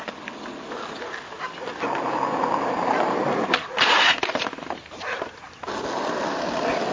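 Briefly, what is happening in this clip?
Skateboard wheels rolling on rough asphalt.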